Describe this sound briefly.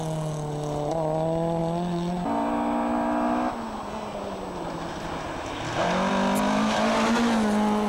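Rally cars going by one after another on a gravel stage at full throttle, each engine revving high and dropping in pitch at gear changes and lifts. The passes come in three loud spells, with quieter engine sound from further off between them.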